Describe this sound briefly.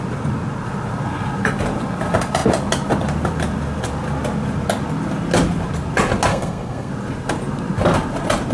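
Wood pigeons slapping each other with their wings in a territorial fight.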